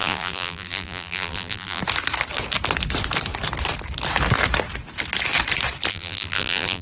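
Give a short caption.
Crinkling of a plastic cereal-bar wrapper being handled and turned over in the fingers, in several spells with short pauses between.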